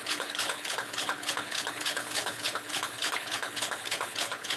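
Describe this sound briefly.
Rotary plastic bottle-cap machine running: a fast, steady clatter of rapid clicks over a low hum, with a few brief hisses along the way.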